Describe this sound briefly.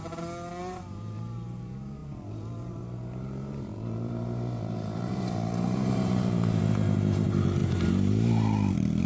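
Small mini motorcycle engines, a Bucci BR10GP mini supermoto among them, revving up and down through a corner.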